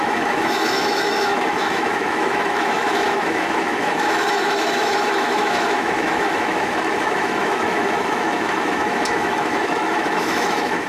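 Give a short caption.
Hand-held scraping tool cutting a small piece of wood spinning on a lathe: a steady rasping over the lathe's running hum.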